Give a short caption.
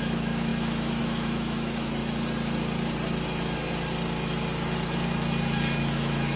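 Gasoline engine of a portable bandsaw sawmill running steadily under load while the band blade cuts lengthwise through a log.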